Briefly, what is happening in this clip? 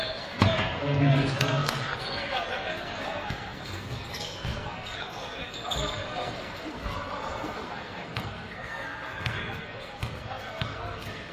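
Indoor basketball gym: a steady murmur of spectators' and players' voices echoing in the large hall.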